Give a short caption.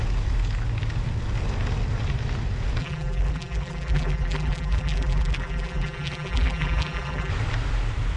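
Wind buffeting a bike-mounted action camera's microphone as a rumble, over the crackling hiss of Schwalbe Marathon Winter Plus studded tyres rolling on snow and slush.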